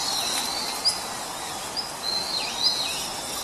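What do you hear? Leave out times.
Male long-tailed rosefinch giving its calls.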